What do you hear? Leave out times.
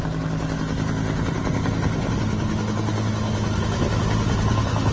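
Bell UH-1H Huey helicopter's two-bladed main rotor beating steadily over its turbine as it lifts off and climbs away overhead.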